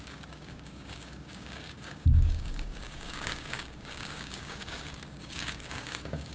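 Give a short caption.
Plastic cling wrap crinkling as hands fold it over a lump of soft cookie dough and press it down.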